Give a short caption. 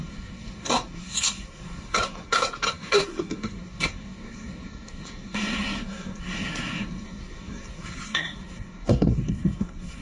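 Water pouring and splashing while metal pots and dishes clink and knock, as when washing up or rinsing in a kitchen.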